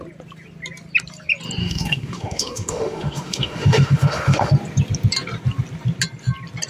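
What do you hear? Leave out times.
Raw mutton pieces being washed by hand in a metal bowl of water.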